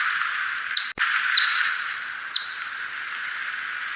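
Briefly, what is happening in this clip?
Steppe whiskered bat (Myotis aurascens) echolocation calls: five short, steeply falling chirps at uneven intervals over a steady hiss.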